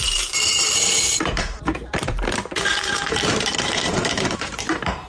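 Gummy candies poured from a plastic bag into a tall glass canister: a rapid patter and clatter against the glass, with the bag rustling, in two long pours.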